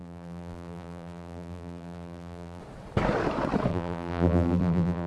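Steady rain, then a sudden loud thunderclap about three seconds in that keeps rumbling, swelling again a second later.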